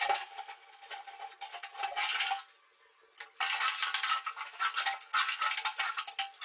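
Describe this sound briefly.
Scrub brush scraping over a wet plastic bucket and tile floor in quick, scratchy strokes.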